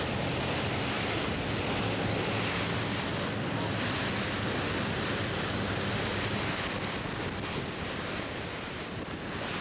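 Wind buffeting the microphone over the steady wash of open sea, with a low boat engine hum underneath that eases off about six and a half seconds in.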